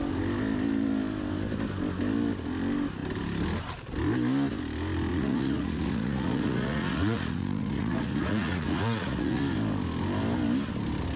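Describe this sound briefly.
Enduro dirt bike engine running on a trail ride, its pitch rising and falling again and again with the throttle.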